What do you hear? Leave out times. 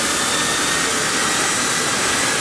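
Twin-engine turbine medevac helicopter running on the ground.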